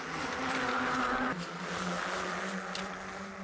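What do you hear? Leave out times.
A mountain bike rolling past on asphalt.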